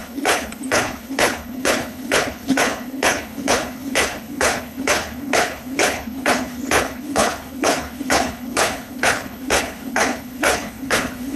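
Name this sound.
skipping rope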